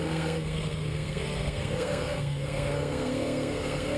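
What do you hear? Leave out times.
Ford Anglia special saloon race car's engine heard from inside the cockpit, running hard under racing load.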